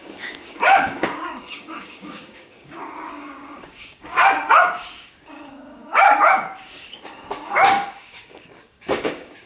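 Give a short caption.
Small dog barking in quick runs of sharp, high barks, with short pauses between the runs. The barking is aimed at a broom pushed toward it: the dog's fear of the broom.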